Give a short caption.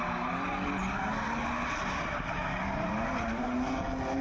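Drift cars' engines revving up and down again and again as they slide through the corners, over tyres squealing and skidding.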